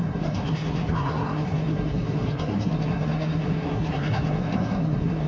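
Rapid scraping strokes on the copper tubing of a window air-conditioner compressor, rubbing off thick dirt to bare copper for a ground test, over a steady low hum.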